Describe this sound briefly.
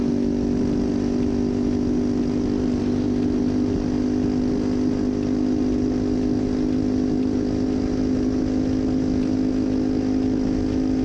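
A Phatmoto Rover motorized bicycle's 79cc four-stroke single-cylinder engine running at steady throttle.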